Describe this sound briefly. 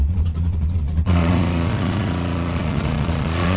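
A big-rim donk's engine idling with a heavy low rumble at the starting line.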